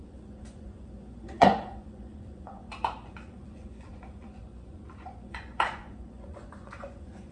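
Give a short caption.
Plastic parts of a MyJo single-cup coffee maker being handled and fitted together: a few sharp clicks and knocks.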